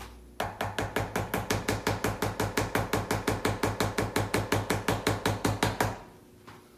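Plastic oral syringe of liquid medicine being tapped rapidly and evenly, about eight taps a second for roughly five and a half seconds, to knock air bubbles out of the dose.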